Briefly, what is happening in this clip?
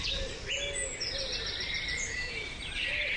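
Several birds singing and chirping together, with quick high chirps and trills over a lower repeated swooping call, against a faint steady background hiss.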